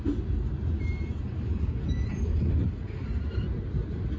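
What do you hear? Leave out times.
Coal gondola cars of a freight train rolling past: a steady low rumble of steel wheels on rail, with a few sharp knocks from the running gear.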